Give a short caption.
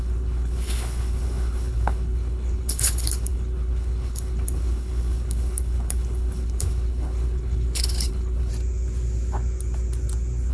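Small plastic Lego pieces clicking and clinking as they are handled and pressed together, a few sharp clicks among softer rustling, over a steady low hum.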